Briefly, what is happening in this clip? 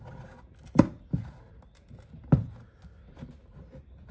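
The plastic battery case of a Ninebot G30 Max scooter being pried open by hand: about five sharp clicks and snaps as the lid works loose.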